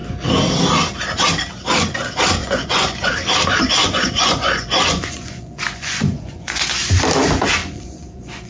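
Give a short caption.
Freshly sharpened drawknife taking shavings off eastern red cedar: a quick run of short scraping strokes.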